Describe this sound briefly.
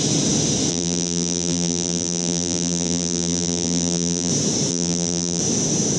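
Boeing 787 Dreamliner's jet engines at taxi power as the airliner rolls past close by: a steady high whine over a low rumble.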